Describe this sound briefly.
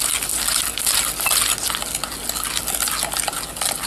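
A few light clinks.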